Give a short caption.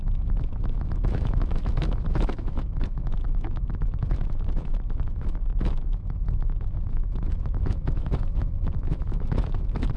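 Honda Transalp's V-twin engine running steadily under way on a gravel road, with frequent short knocks and rattles from the rough surface.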